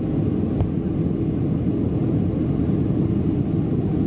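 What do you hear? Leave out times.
Jet airliner heard from inside the cabin during the takeoff roll and climb-out: a loud, steady rumble from the engines at takeoff thrust, with a low hum running through it.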